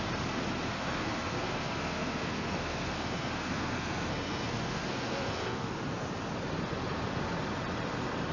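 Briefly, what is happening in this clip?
Muddy flash-flood torrent rushing, a loud, steady, unbroken rush of water.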